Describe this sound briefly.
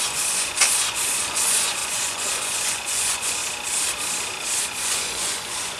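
A wool dauber rubbing black leather dye onto holster leather.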